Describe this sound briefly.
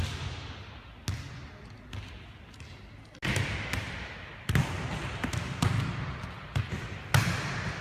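Volleyballs being hit and bouncing on a hardwood gym floor: about ten sharp slaps at uneven intervals, each ringing out in the echo of the big gym.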